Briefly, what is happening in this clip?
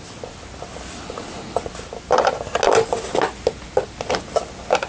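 Wing struts of a foam model biplane being pushed and worked into tight mounting points in the wing, giving scattered small clicks, taps and scrapes.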